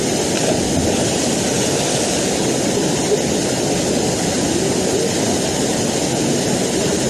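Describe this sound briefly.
Small waterfall on a mountain stream pouring into a rock pool: a steady rushing of water.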